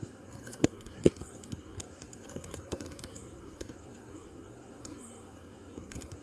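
Keystrokes on a MacBook Air's built-in keyboard: two sharper key clicks about half a second in, then scattered lighter taps as a short command is typed and a typo is backspaced.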